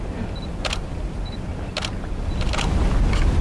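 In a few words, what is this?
clicks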